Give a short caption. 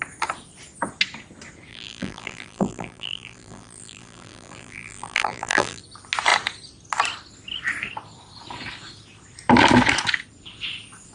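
Scattered rustles and small clicks of hands working a fishing rod, line and float in tall grass.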